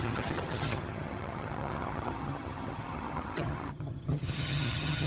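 Steady low rumble of a car running, heard inside its cabin, with one sharp click a little past halfway.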